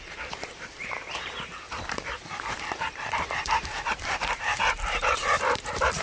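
Pit bull-type dog panting quickly and rhythmically, the panting growing louder from about two and a half seconds in as the dog comes up close.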